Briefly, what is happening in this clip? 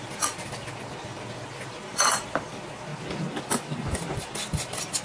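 A metal zesting grater knocking against a ceramic bowl: a light knock.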